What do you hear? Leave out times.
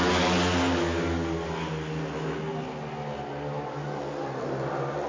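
Speedway motorcycles racing, their single-cylinder engines running hard together.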